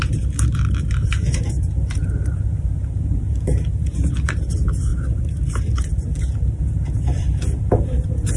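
A sheet of paper being folded and creased by hand: scattered soft crinkles and scratchy clicks as fingers press and run along the fold, over a steady low hum.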